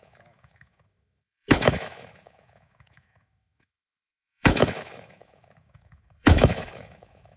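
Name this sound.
rifle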